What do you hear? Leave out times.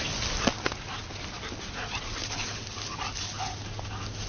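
German Shepherd dogs panting as they run about, with scattered rustling and footfalls in the grass.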